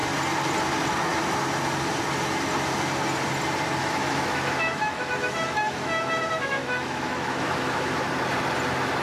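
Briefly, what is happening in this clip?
A 1963 Chevrolet Impala on the road: a steady low drone of engine and road noise.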